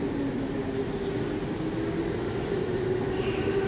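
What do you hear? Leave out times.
Electric go-karts running on an indoor track.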